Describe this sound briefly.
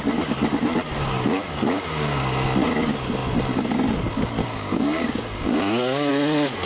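2016 KTM 250SX two-stroke single-cylinder dirt bike engine under way, its pitch repeatedly climbing as the throttle is opened and dropping back off it.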